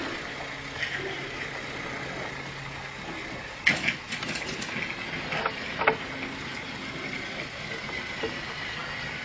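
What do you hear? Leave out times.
Battery-powered toy train's small motor running with a steady hum and occasional clicks.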